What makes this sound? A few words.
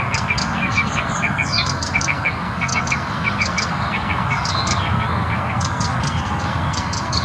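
birds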